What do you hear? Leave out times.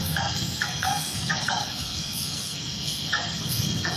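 Night chorus of crickets and other insects trilling steadily.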